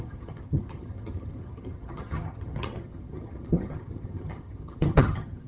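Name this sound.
footsteps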